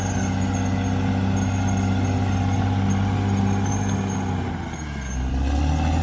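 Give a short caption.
Caterpillar D6R XL bulldozer's diesel engine running steadily.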